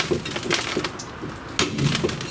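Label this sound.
hammer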